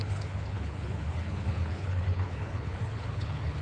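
A loud, steady low rumble with no clear rhythm or single event.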